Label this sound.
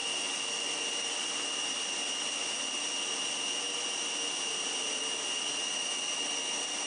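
welding arc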